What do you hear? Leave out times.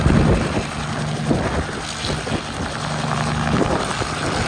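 Hiller UH-12B helicopter's piston engine and rotors running steadily as it hovers low, a constant low hum under the rotor noise. Irregular gusts of rotor downwash buffet the microphone throughout.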